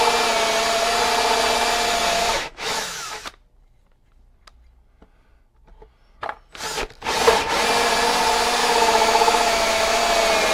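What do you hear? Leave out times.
Milwaukee cordless drill spinning a 2 1/8-inch Drill Hog hole saw into wood, with a steady motor whine.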